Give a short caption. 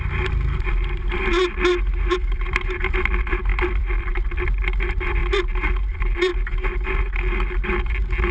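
Can-Am Renegade ATV's V-twin engine running steadily as the quad rides into a muddy water hole.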